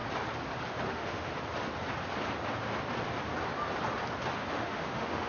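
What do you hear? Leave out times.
Steady rain falling on tree foliage: an even hiss with a fine patter of drops.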